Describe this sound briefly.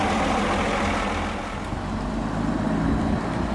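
Diesel engine of a single-deck heritage bus running loudly close by, with a deep rumble.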